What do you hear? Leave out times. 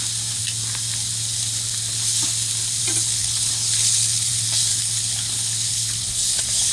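Beef steaks sizzling on a ridged grill pan: a loud, even hiss with a steady low hum under it and a few faint clicks.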